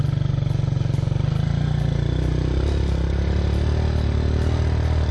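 Hero Honda Ambition motorcycle's single-cylinder four-stroke engine running as it is ridden, heard from on the bike. Its note drops lower about one and a half seconds in and picks up again near the end.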